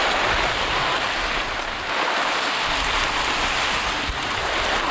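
Motorcycle jacket and Saint motorcycle jeans scraping along coarse chip-seal asphalt as a rider is dragged over it on a tow rope: a loud, steady, gritty hiss of abrasion. Wind rumbles on the microphone underneath.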